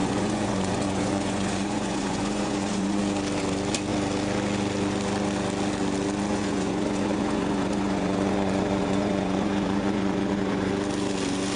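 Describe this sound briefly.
Troy-Bilt TB360 walk-behind lawn mower running steadily while mowing dry leaves and throwing them out of its side-discharge chute.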